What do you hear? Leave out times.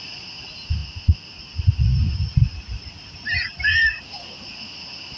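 Steady shrill chorus of insects, an unbroken high two-toned drone.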